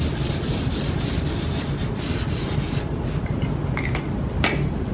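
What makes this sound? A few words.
marker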